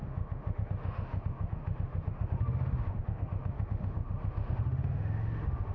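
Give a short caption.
Motorcycle engine running on the move, a steady fast even beat.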